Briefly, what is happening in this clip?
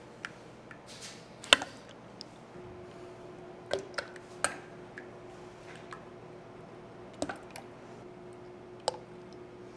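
Bakery kitchen work: scattered clinks and knocks of utensils and pans, about a dozen.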